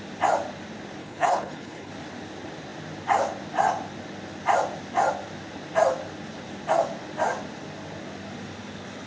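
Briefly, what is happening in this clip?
Dog barking repeatedly in short runs of two to four barks.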